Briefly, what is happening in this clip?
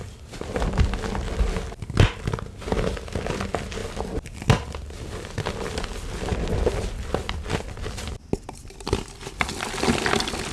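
Blocks of gym chalk crushed and crumbled between bare hands: a dense, irregular crunching broken by many sharp snaps.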